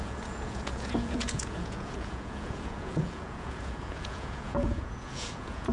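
Downtown city street ambience: a steady low rumble of traffic, broken by a few short sharp knocks and clicks.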